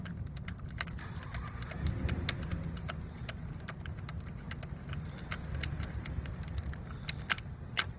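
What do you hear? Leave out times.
Scattered sharp clicks and rattles of hands handling plastic connectors, hoses and a small part fitted to a car engine's valve cover, over a low steady hum.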